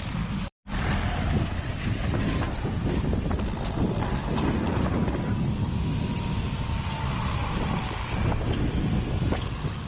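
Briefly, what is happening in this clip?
Farm tractor's four-cylinder diesel engine running hard under load while pushing soil, a dense low rumble.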